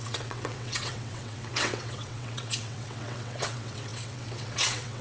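Mouth sounds of biting and chewing boiled corn on the cob: sparse soft crunches and wet clicks, the loudest a little before the end, over a steady low hum.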